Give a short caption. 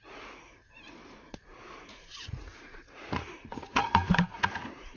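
Rustling and knocking as a green mesh yabby net is handled and shaken out over a plastic bucket, with yabbies tapping and dropping into the bucket.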